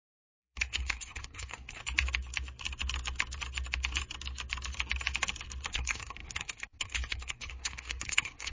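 Fast typing on a computer keyboard, a dense run of keystroke clicks starting about half a second in after dead silence.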